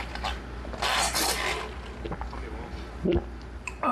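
Close-miked eating sounds: chewing, a short swallow a little after three seconds, then a loud sip of cola from a plastic cup near the end.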